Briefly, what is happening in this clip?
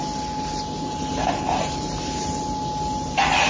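Dried acrylic paint being scraped and rubbed off a floor.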